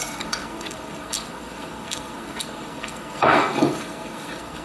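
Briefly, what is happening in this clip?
A few light clicks of a metal fork against a dish while eating pasta.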